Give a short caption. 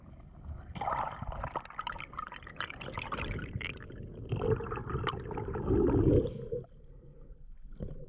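Muffled underwater water noise and gurgling bubbles from a freediver swimming, heard through the camera underwater, coming in uneven swells with short quiet gaps.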